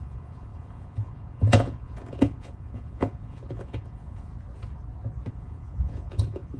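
Scattered clicks and knocks of an Eventuri carbon-fibre intake housing and its cone filter being handled and fitted into an engine bay. The loudest knocks come about one and a half and two seconds in, with a few lighter ones later.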